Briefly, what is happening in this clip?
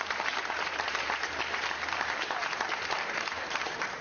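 Audience applauding.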